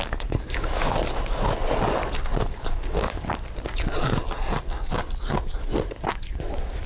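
Soft, powdery ice dusted with matcha powder being bitten and chewed, in quick, irregular crunches, with a spoon scraping and scooping through the ice in a glass dish.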